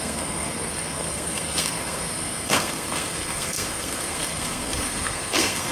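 Two sharp cracks about three seconds apart, with a couple of fainter ticks between, as banana leaves are broken off the plant by hand. A steady high thin whine runs underneath.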